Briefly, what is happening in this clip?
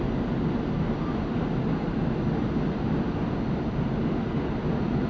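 R46 subway car running through the tunnel, heard from inside the car.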